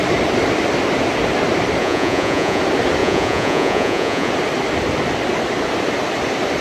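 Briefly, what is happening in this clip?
Steady, even rush of ocean surf, with no separate wave crashes standing out.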